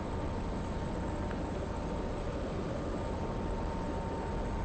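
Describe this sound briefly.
Helicopter running steadily on the ground: a loud low rumble with a steady high whine over it, heard inside the cabin with the door open.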